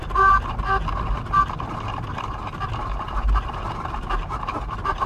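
Cricut Joy cutting machine's motors whirring as it cuts Smart Vinyl without a mat: three short whirs about half a second apart, then a steady high whine.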